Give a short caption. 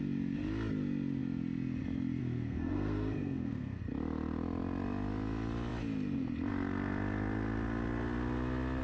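Honda CRF250 Rally's single-cylinder engine, fitted with an FMF PowerCore 4 exhaust, revving up and shifting through the gears while riding, its pitch climbing and dropping several times.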